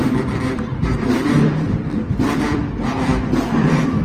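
HBCU marching band playing: sousaphones and low brass hold sustained notes over a steady drum beat.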